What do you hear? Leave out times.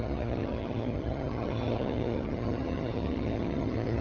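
Canadian Pacific freight train of autorack cars rolling past.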